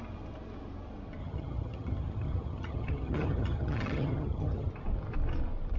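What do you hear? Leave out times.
City bus in service: irregular clattering and knocking from inside the bus in two spells, over a steady low engine rumble.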